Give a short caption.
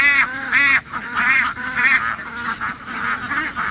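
Flock of domestic ducks quacking.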